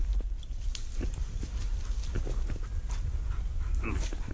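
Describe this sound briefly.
Footsteps pushing through dry brush and undergrowth, with many short snaps and clicks of twigs and branches, over a constant low rumble of wind and handling on the microphone.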